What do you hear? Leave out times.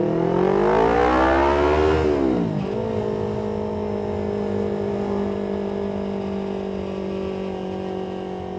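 Yamaha MT25's 250 cc parallel-twin running through an aftermarket R9 H2 full-titanium full-system exhaust while riding, heard from the rider's position. The engine runs steadily at cruise.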